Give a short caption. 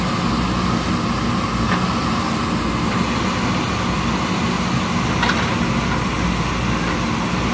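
JCB 3DX backhoe loader's diesel engine running steadily while its backhoe arm digs mud, with a few faint knocks.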